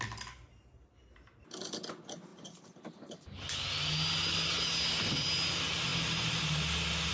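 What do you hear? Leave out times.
Light handling knocks and rustles, one of them sharp.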